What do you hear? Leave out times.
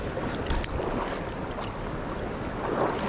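River current rushing steadily.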